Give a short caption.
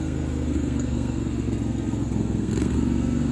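Lifted lawn tractor's small engine running steadily while driving, its pitch dipping and rising again several times as the throttle and load change.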